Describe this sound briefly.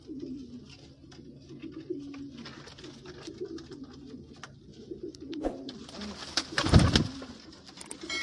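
Domestic high-flyer pigeons cooing softly throughout.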